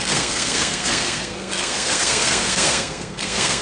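Clear plastic bag rustling and crinkling as it is pulled back off a wheel packed in a cardboard box, in several uneven surges.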